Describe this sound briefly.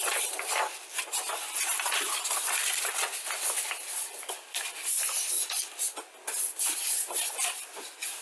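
Printed paper sheets rustling and crinkling as they are handled and shuffled, in irregular crackles that come and go.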